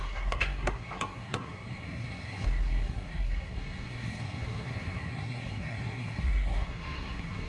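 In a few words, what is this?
hammer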